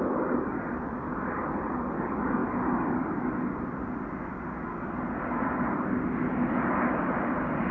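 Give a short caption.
Scandinavian Airlines Airbus A350's Rolls-Royce Trent XWB jet engines on approach, a steady jet noise that grows louder as the plane comes closer overhead.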